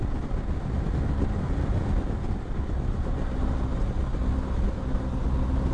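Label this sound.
motorcycle engine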